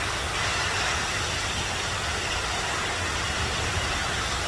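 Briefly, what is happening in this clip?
Steady rushing of water cascading down the 64-foot Waterwall fountain into its basin, an even, loud wash of noise.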